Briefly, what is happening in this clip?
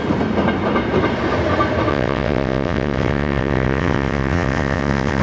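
Freight train of covered hopper cars rolling past, steel wheels clicking and clacking over the rail joints.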